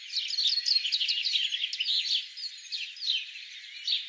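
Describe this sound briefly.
Many small birds chirping and twittering together in a dense, continuous chorus of quick, high-pitched notes.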